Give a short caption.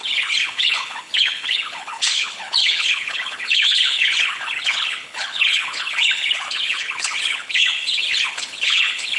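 Pet budgerigars chattering together: a steady, busy stream of quick warbling chirps, with a few sharper, higher calls standing out now and then.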